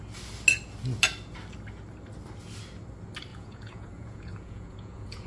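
Cutlery clicking sharply against a plate twice about a second in, then faint eating sounds, over a steady low hum.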